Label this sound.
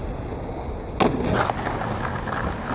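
skateboard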